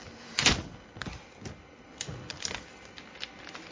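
An iPad in its plastic protective wrap being handled and turned over. A single sharp knock comes just over half a second in, followed by scattered light crinkles and taps of the plastic film.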